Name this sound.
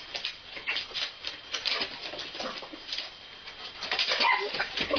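animal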